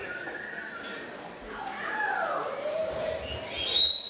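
Public-address microphone feedback: high ringing tones that hold, shift in pitch and slide downward, rising to a louder, higher squeal near the end.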